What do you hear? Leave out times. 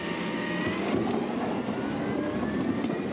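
Garbage truck working close by, its diesel engine running and revving, with whines that rise and fall in pitch throughout.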